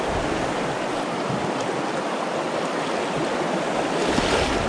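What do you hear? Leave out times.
Steady rush of a trout river's flowing water, with a few brief knocks.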